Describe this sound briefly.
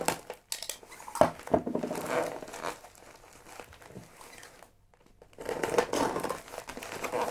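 Plastic postal mailer bag being slit open with a utility knife and torn apart by hand.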